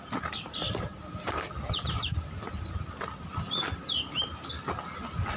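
Footsteps crunching on a dry, leaf-strewn dirt trail, roughly one step a second, while small birds give short high chirps, some in quick runs of three.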